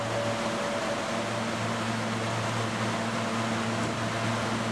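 Subway train pulling slowly into the station and coming to a stop, with a steady low hum from the train's equipment and a higher whine that fades out about a second in.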